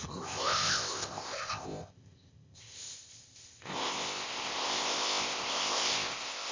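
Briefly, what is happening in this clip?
Garden hose spray hissing and pattering on the fabric of an ultralight homemade tent, heard from inside: a water test simulating hard rain.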